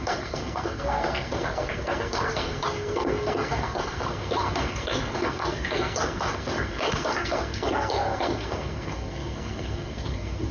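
Puppy rummaging and pawing in a pile of blankets, giving faint, irregular rustling and scratching clicks.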